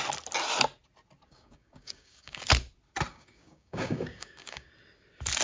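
Cardboard box and trading cards being handled: short papery rustles and scrapes, with two sharp taps a little after the middle.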